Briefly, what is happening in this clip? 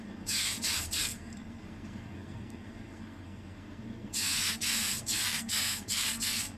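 Spray primer hissing onto a small diecast car body in short bursts.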